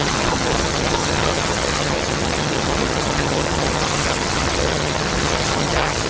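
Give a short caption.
Typhoon-force wind and driving rain: a loud, steady rushing hiss.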